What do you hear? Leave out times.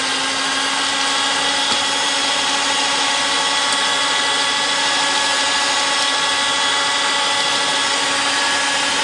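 Electric hand mixer running at one steady speed, its motor giving a steady whine as the twin wire beaters whip partly frozen ice cream mixture in a glass dish.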